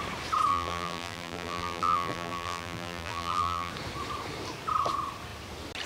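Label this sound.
bird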